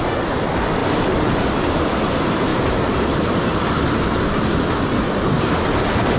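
Ocean surf breaking and washing up a sand beach, a steady rush that eases off near the end.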